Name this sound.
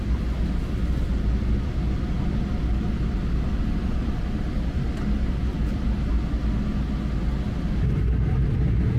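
aircraft cabin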